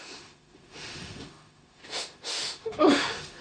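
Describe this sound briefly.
A man sobbing: breathy gasps and sniffs in uneven bursts.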